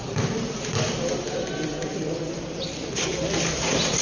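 A basketball bounced twice on a concrete court, two sharp bounces about half a second apart near the start, over the background chatter of spectators.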